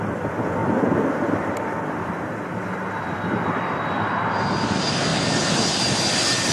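Jet airliner engines: a steady rumble at first, then from about four and a half seconds in the noise grows louder and brighter with a strong high hiss as a jet takes off.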